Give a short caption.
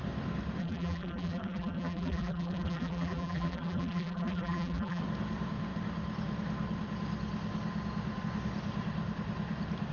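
Five Norfolk Southern diesel locomotives running light, without cars, passing close by. The lead GE Dash 9-44CW and the AC44C6M behind it make a steady, loud low engine drone that holds throughout.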